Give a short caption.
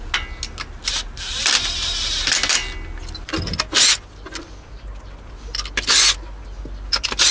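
Hand tools working on a GAZ-66 truck's V8 engine during a spark-plug change: many sharp metallic clicks and clinks.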